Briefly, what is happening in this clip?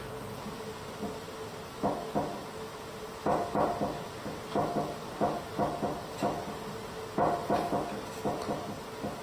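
A hex key working a bolt in a bentwood chair frame joint.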